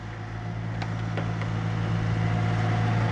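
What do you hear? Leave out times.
Komatsu mini excavator's diesel engine running steadily while its grapple crunches and cracks through piled wooden and household debris, with scattered sharp snaps and clatters.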